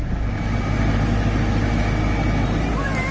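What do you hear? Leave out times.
Steady low rumble of a car's engine and tyres on a wet road, heard inside the cabin, with a faint hiss above it.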